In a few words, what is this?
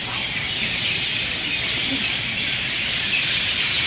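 birds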